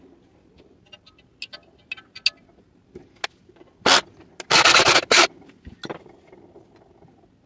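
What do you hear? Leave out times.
Scattered metallic clicks, clinks and light scrapes of air-conditioner parts and tools being handled during disassembly for scrap.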